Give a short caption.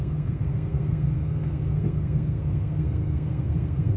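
Cabin running noise aboard a Northern Ireland Railways Class 4000 (C4K) CAF diesel multiple unit: a steady low rumble of the underfloor diesel engine and the wheels on the rails as the train runs.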